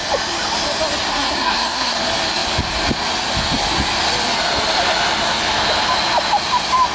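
Steady running noise of heavy diesel plant, the mobile crane and lorry working as the trawler is lifted, with a faint high whine over it.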